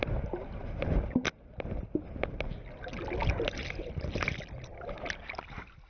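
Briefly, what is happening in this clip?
Muddy pond water splashing and sloshing as a person moves through it, heard with the microphone going under and coming back up; loud and irregular.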